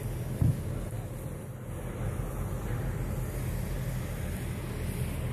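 Pickup truck engines running steadily with a low rumble, with wind noise on the microphone. A short knock sounds near the start.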